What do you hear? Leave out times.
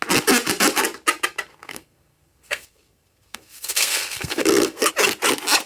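Hands rubbing and squeezing a long rubber balloon.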